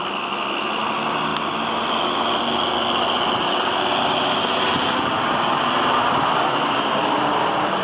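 John Deere tractor engine running steadily as the tractor drives toward the microphone towing a round baler, growing gradually louder as it comes closer.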